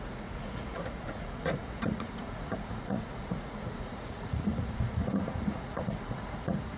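Hand screwdriver turning screws into a small metal hook-and-eye latch: about ten irregular sharp clicks and knocks of the screwdriver and metal hardware, the last a little before the end.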